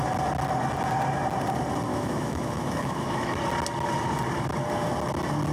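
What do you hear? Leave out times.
Supercharged 6.2-litre V8 of a Chevrolet Camaro ZL1 1LE, heard from inside the cabin, running hard on a race track.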